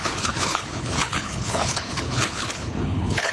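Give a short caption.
Dried jerky dog treats being snapped and crumbled by a hand in a plastic glove.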